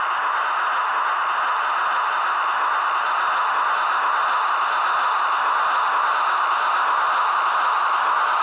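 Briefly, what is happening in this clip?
Steady, loud rushing hiss with faint whistling tones that drift slowly up and down in pitch.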